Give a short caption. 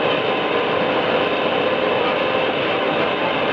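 Running sound of a Tobu 5050 series electric train, a resistance-control car with nose-suspended traction motors, heard on board. The motor gears give a steady whine in several pitches over the rumble of the wheels. The recording is distorted because it was made with a tape recorder's built-in microphone.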